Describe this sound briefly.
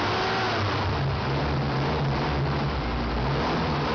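Carburetted car engine being revved by hand at the throttle linkage, its pitch rising and falling in several swells.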